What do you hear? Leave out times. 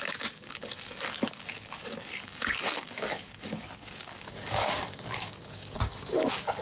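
Plastic packaging and bubble wrap being handled and unwrapped by hand, crinkling and rustling.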